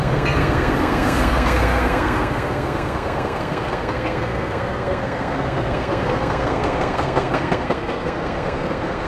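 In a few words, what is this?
passenger train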